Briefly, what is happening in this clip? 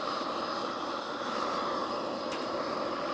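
Brush burner blowing its flame steadily into a cast iron skillet of pewter to melt it.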